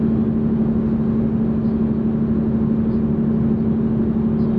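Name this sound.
train engine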